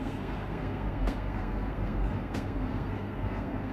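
Steady low background rumble and hiss, with two faint clicks about a second and two and a half seconds in.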